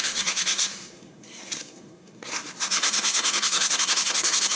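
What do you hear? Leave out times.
Hand work on parts at a workbench: scattered clicks, taps and light knocks.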